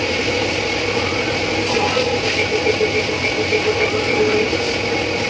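Paint spray gun hissing steadily as it sprays paint, the hiss cutting in abruptly at the start, over the steady hum of a running machine.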